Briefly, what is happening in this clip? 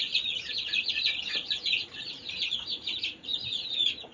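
A flock of young Thai khao chee (white) chickens peeping constantly in rapid, high chirps.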